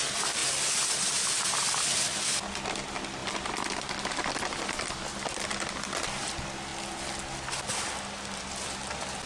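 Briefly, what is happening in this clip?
Kitchen food-preparation noise: utensils and cookware knocking and clattering in scattered bursts over a steady hiss and hum.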